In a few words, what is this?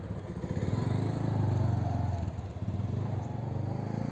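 engine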